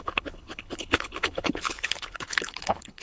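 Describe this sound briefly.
Close-miked crunching and chewing of crispy fried food: a steady run of crackly bites and chews.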